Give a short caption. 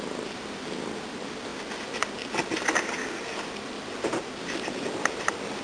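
Domestic cat purring steadily while being stroked.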